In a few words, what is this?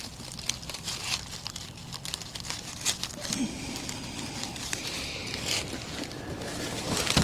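footsteps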